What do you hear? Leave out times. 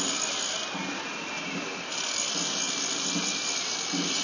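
Crowd of protesters marching: a steady loud hiss with the crowd's voices coming and going underneath.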